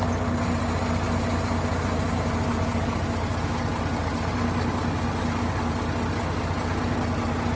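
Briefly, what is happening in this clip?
Compact tractor's diesel engine idling steadily, with an even low drone.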